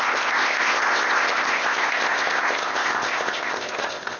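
Audience applauding a speaker as he comes to the podium, the clapping dying away near the end.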